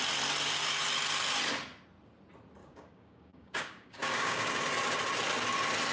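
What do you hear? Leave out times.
Handheld cordless power driver running in stop-start bursts, driving screws into a router table.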